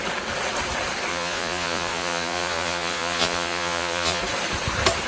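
Steady rushing noise with a few light knocks about halfway through and again near the end, as a wooden-handled hand tool works the dry ground.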